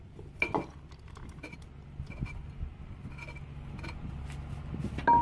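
A knife and dishes clinking as a lime is cut in half and the pieces are handled. Light ringing taps and clinks, with two loud ringing clinks, one just under half a second in and one about five seconds in.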